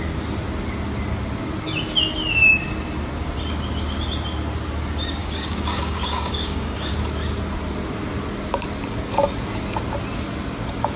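A bird calling: a few wavering chirps about one and a half to two and a half seconds in, then a run of short, quick chirps. Near the end come a few light knocks as a clear plastic cup is set down on a wooden table.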